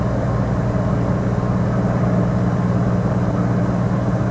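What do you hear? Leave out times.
Diesel locomotive engines idling with a steady low hum.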